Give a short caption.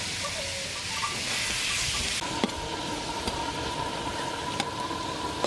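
Shrimp sizzling in hot oil on a disco, a wide steel plow-disc pan.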